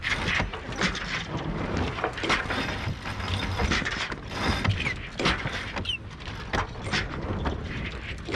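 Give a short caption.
Yacht's sheet winch being cranked with a winch handle while the headsail is sheeted in on a tack, its pawls clicking in quick irregular runs.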